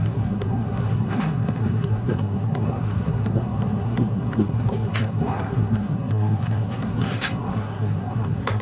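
A steady low hum with faint, rapid, even ticking running through it, and a few sharper clicks.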